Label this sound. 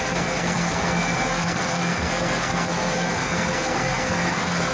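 combine harvester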